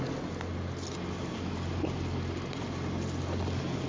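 Steady low mechanical hum from greenhouse heating equipment, with faint scattered clicks and one sharper click about two seconds in.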